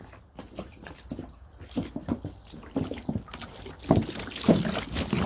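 Water poured from a plastic jug splashing onto a freshly sawn wood slab, in irregular splashes that grow louder about halfway through.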